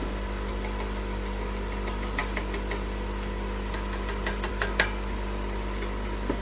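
Steady hum of an aquarium air pump driving an airstone, with a few light clicks and taps in the middle.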